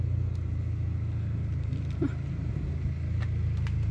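An engine running steadily at idle, a low even hum, with a few faint clicks over it.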